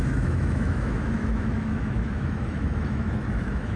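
Subway train in a rail yard: a steady low rumble.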